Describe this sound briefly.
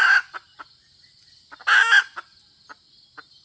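Red junglefowl calling.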